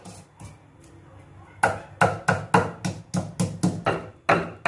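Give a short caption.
Stone pestle grinding and pounding garlic, shallots, candlenut, cumin and salt in a stone mortar (Indonesian cobek and ulekan), gritty scraping strokes with knocks of stone on stone, pureeing them into a spice paste.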